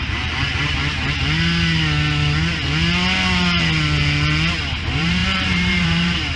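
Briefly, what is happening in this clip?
A chainsaw running up in a tree.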